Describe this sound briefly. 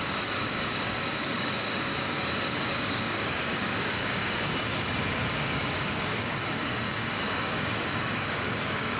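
Three-phase induction motor driving a secondary chilled-water pump, running steadily: a loud even machine noise with a constant high whine.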